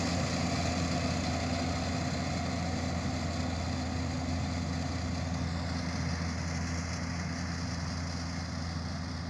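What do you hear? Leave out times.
Kubota KAR90 tracked rice combine harvester running under load as it cuts and threshes rice: a steady engine drone with a high mechanical whine from the threshing works.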